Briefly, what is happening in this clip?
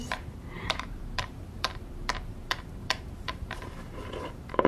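Fingers tapping on the textured cover of a hardcover book.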